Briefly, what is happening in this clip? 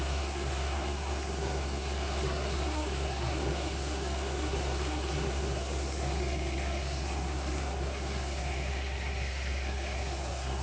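Preet 5049 tractor's diesel engine running steadily under load as it drags a disc harrow through the soil.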